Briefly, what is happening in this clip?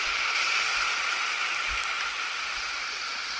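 Steady rush of running water that fades steadily as the listener moves away from it.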